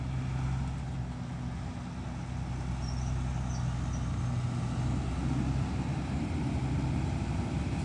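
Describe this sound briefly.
Preet 987 combine harvester running under load while cutting and threshing rice, a steady diesel-engine and machinery drone that grows slowly louder as it comes closer.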